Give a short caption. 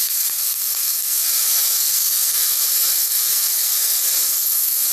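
Hot steel knife blade sizzling and hissing as it cuts into pomegranate flesh, the juice boiling off the blade as steam.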